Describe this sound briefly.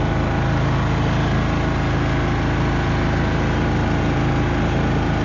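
Husqvarna Rider 1200 ride-on mower's engine running steadily under way on a test drive after a hydrostatic transmission oil change and neutral adjustment.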